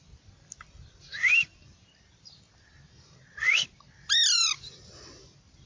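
A young Alexandrine parakeet and its owner trading whistles: two short rising whistles, then a longer call that rises and falls.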